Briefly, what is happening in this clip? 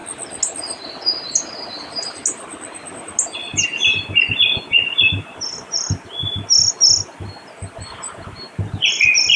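Wild songbirds in a spring forest.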